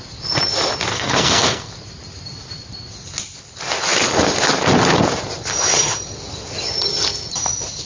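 Intermittent rustling and scraping noises with a sharp click about three seconds in. Short, high chirps of forest insects recur in the pauses.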